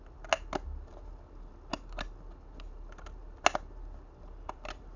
Sound effects > Objects / House appliances
MECHLtch-Blue Snowball Microphone, MCU Jewerly Box, Unlatch, Latch Nicholas Judy TDC
A jewelry box unlatching and latching.
Blue-brand, Blue-Snowball, foley, jewelry-box, latch, unlatch